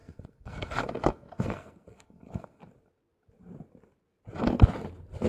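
Scraping and rustling handling noise from the camera being moved by hand and settled into place, in irregular bursts with a sharp knock about four and a half seconds in.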